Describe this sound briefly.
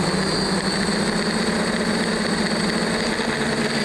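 DJI F550 hexacopter's six brushless motors and propellers humming steadily, recorded by the camera on board.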